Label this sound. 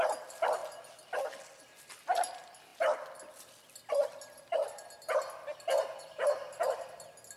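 dog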